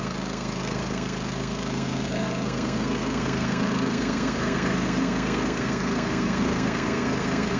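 Small gas engine of a key-started portable air compressor running steadily with the choke pushed back in, a loud even hum.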